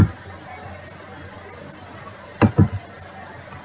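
Computer mouse clicks: two quick pairs of clicks, one just after the start and another about two and a half seconds later, over faint room tone.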